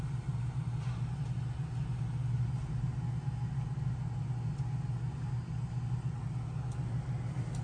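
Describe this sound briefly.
A steady, low mechanical hum that does not change, with a faint rumble beneath it and no other sound standing out.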